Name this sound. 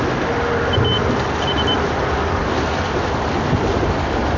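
wind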